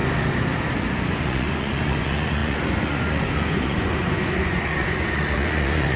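Steady background rumble and hiss with no distinct events and a faint high tone running through it.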